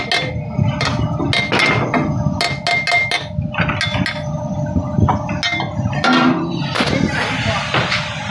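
Irregular sharp metal knocks and clinks, about a dozen, some with a short ring, from the metal hopper and chute of a rice mill being struck. The loudest clank comes about six seconds in.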